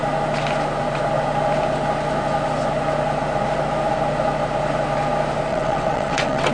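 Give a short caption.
Steady machine hum in the room.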